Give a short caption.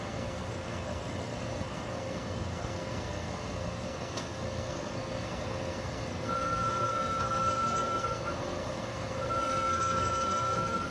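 Metal lathe running with a steady hum while cutting a shaft to length.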